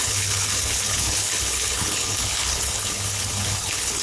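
Chicken breast, garlic and diced tomatoes sizzling steadily in butter in a frying pan. Metal tongs click lightly against the pan a couple of times, once near the end.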